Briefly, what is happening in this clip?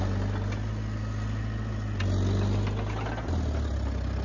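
Diesel engine of a Komatsu D20P crawler bulldozer running under changing load.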